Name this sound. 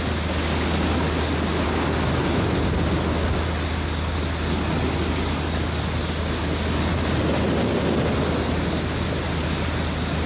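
sea waves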